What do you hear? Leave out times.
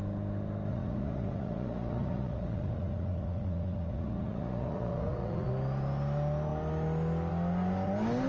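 Turbocharged Polaris RZR Pro R engine running as the machine is driven.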